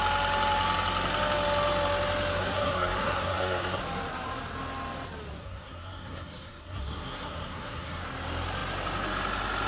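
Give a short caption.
Kubota M6040 tractor's diesel engine running as the tractor drives slowly over dirt, its note shifting as the load changes.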